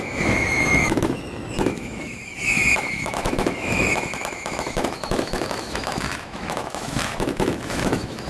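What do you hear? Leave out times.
Aerial fireworks display: a continuous barrage of shell bursts and bangs mixed with crackling stars.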